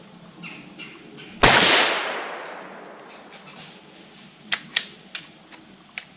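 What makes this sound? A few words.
rifle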